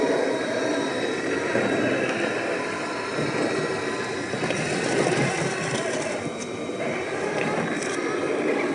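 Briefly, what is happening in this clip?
Axial SCX6 1/6-scale RC crawler's electric motor and geared drivetrain whining steadily as it crawls over rock.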